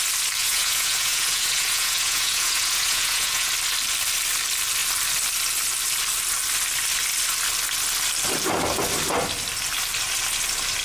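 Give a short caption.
Chicken pieces frying in hot oil with garlic and green chilies: a steady high sizzle.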